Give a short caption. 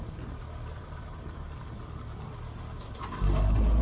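Motorcycle riding, heard from a camera mounted on the bike: steady engine and wind noise.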